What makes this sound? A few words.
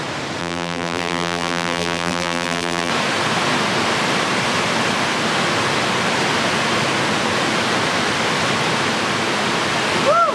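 waterfall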